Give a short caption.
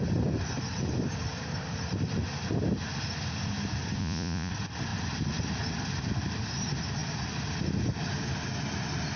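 Sunshine 1100 combine harvester running as it harvests wheat: a steady, loud engine and machinery din.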